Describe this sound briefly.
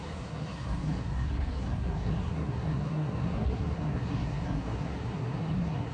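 LIRR diesel locomotive approaching with its engine droning low and steadily, growing louder.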